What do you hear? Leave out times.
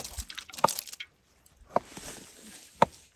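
Knife chopping on a cutting board.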